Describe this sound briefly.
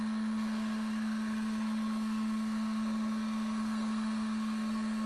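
Heat gun running steadily on its low setting: an even blower rush with a strong, constant low hum.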